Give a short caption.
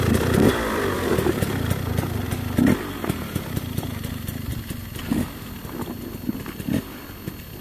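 Enduro dirt-bike engines running, with short throttle blips, the sound growing fainter as the bikes ride off down the hill.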